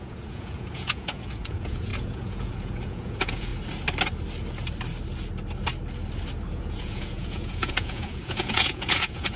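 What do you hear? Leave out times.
Iced drink sipped through a plastic straw.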